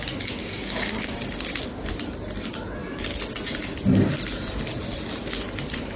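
Small paper seasoning sachet of chilli flakes crinkling as it is torn open, then a light patter of flakes being shaken out onto a pizza. A short low hum from a voice comes about three and a half seconds in.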